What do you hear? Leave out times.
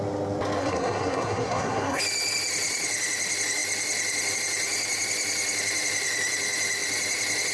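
Myford ML7 lathe running with a steady hum while a tool cuts free-cutting mild steel bar, the cutting noise rising in stretches.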